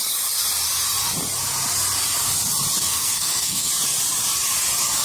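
Steady hiss of compressed air bleeding from the concrete mixer truck's barely opened air-tank drain valves, blowing moisture out of the air system as the pressure drops.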